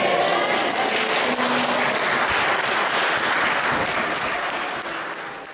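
Congregation applauding, dense and steady, then fading away in the last second.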